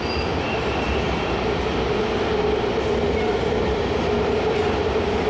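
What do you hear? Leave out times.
A MARTA rail car running on the line, heard from inside the car: a steady, loud rumble of wheels on track.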